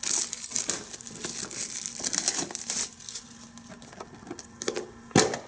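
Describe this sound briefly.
Fingers picking at and peeling the plastic wrapping and seal off a clear plastic DVD case: crinkling and tearing plastic with many small scratchy clicks.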